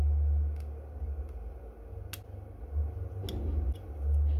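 A deep rumble swells at the start, fades, then swells again near the end. Between the swells come a few small clicks of metal tweezers working at a phone's circuit board and frame.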